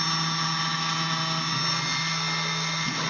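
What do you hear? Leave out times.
CNC milling machine cutting bone nut blanks under coolant spray: a steady spindle hum.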